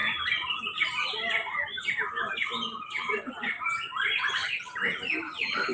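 Many caged white-rumped shamas (murai batu) singing at once, a dense overlapping tangle of short whistled phrases and sweeping notes with no pause.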